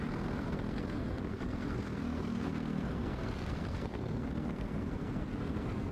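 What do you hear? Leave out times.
Tillotson 212 single-cylinder four-stroke kart engine running hard, heard from on board with wind rush. Its note rises and falls a little as the kart speeds up on the straights and slows for the turns.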